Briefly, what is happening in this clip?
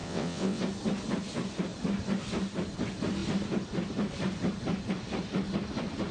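Steam locomotive hauling the train, heard from a carriage, with rapid chuffing from its exhaust.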